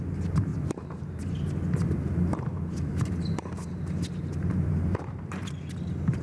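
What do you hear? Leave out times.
Tennis rally on a hard court.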